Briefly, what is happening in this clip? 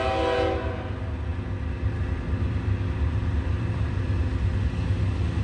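Freight diesel locomotive's air horn sounding three chords, long, short, long: the warning signal for an approaching grade crossing.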